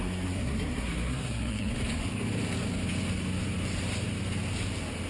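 Small vehicle engine running steadily as it travels along a dirt trail, with an even low hum.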